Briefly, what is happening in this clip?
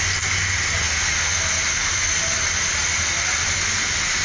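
Chicken vegetable rolls shallow-frying in hot ghee in a wok: a steady sizzle with an occasional faint pop.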